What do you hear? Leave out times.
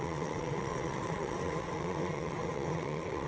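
Gas-fired rotating wire-mesh drum chile roaster running, its burners and turning drum giving a loud, steady rumbling noise as green chiles tumble and roast inside.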